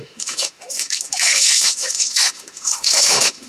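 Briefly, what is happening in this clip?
A stack of baseball trading cards being flipped and slid through the hands.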